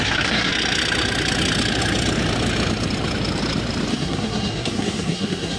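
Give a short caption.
British Rail Class 37 diesel locomotive working a freight train, its engine growing louder as it approaches and passes.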